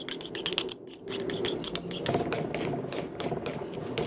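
Metal spoon scraping and clicking against a bowl as mayonnaise is scooped out, then cutlery knocking against a salad bowl while a creamy fruit salad is stirred. It comes as a quick run of small clicks and scrapes, thickest in the first second.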